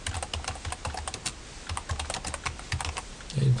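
Typing on a computer keyboard: a quick, irregular run of key clicks as a line of text is typed. A man's voice starts just before the end.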